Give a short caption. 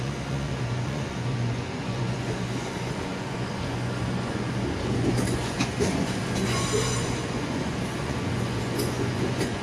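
London Northwestern Railway Class 350 Desiro electric multiple unit pulling into the platform close by, with a steady low hum.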